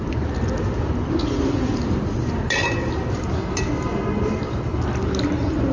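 Metal ladle clinking against a ceramic soup bowl as broth is spooned over the meat. There is one sharp clink with a brief ring about two and a half seconds in and a fainter knock a second later, over a steady low background hum.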